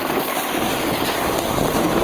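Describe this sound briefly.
Wind rushing over the camera microphone and a snowboard sliding and scraping over hard-packed snow while carving down a slope, a loud, steady hiss.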